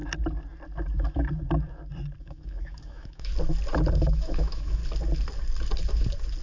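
Underwater sound from a spearfisher's camera: a low rumble of moving water with scattered short knocks as the diver handles the speargun and the speared fish. It grows louder after a cut about three seconds in, with a louder burst near the end.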